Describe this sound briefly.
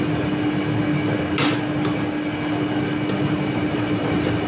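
Rolled-ice-cream machine's refrigeration unit humming steadily on one tone, with metal spatulas scraping across the frozen plate as ice cream is spread and scraped up into rolls, and a few sharp taps of the spatulas.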